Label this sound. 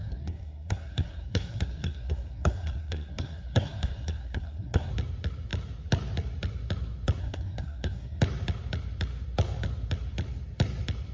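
basketball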